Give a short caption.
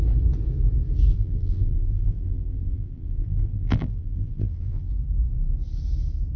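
Low rumble of a car moving slowly, heard from inside the cabin, with a few sharp clicks or knocks.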